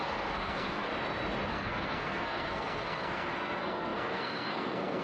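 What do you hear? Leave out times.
Boeing 767 airliner's twin jet engines at takeoff thrust through the takeoff roll and lift-off.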